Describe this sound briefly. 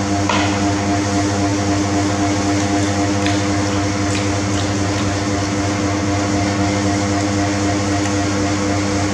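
A steady mechanical hum with several fixed tones, like a room fan or air conditioner running.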